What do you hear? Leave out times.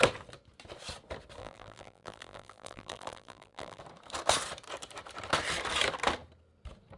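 A cardboard Funko Pop box being handled and opened: soft sliding and rubbing of the cardboard, clicks and tearing at the top flap.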